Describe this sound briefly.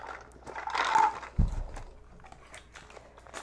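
Scattered small handling sounds at a table: rustling, light clicks and knocks as a plastic tumbler and cup are handled and something is poured.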